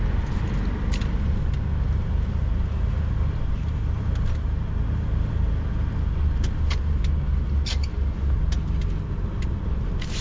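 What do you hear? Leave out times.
DAF XF truck heard from the cab: a steady low engine and road rumble, with scattered small clicks and rattles.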